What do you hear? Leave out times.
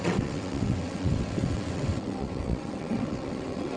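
Workshop noise: a steady machine hum.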